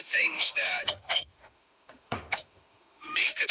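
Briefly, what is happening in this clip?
Speech: a man's voice from a recorded phone interview being played back.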